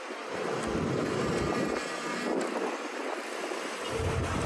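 Bus engine and road noise heard from aboard the moving bus, steady, with a deep low drone that comes up about four seconds in.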